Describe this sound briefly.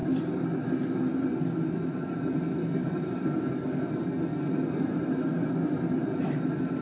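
Gas burner firing into a homemade furnace built from an old gas cylinder: a steady, low rush of flame.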